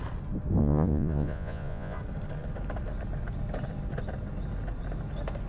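Longboard wheels rolling over stone pavers: a steady rumble with many short clicks as the wheels cross the joints, and a heavier thump about half a second in.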